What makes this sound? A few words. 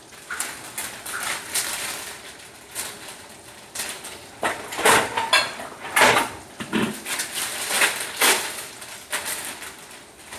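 plastic bag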